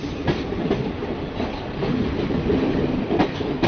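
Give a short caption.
Two Indian Railways express trains running past each other at close range on adjacent tracks, heard from an open coach doorway: a loud continuous rumble of steel wheels on rail with rapid clickety-clack clicks over the rail joints.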